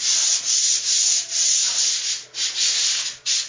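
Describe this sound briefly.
Swivel-head pole sander rubbing back and forth over dried joint-compound patches and skim coat on a drywall ceiling, sanding them smooth.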